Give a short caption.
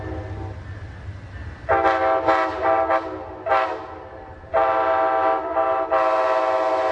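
Horn salute from an Amtrak passenger train led by a Siemens Charger locomotive: a series of long and short blasts on a multi-note air horn.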